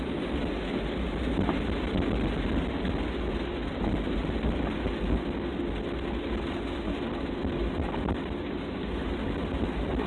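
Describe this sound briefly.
Rain falling on a car's windshield and body, heard from inside the cabin while driving, with the tyres on the wet road and the engine running underneath as one steady hiss and rumble.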